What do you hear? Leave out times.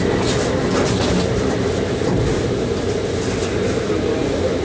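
Steady hum of a Taipei Metro Wenhu Line train standing at a station. Several short knocks and clunks come over it.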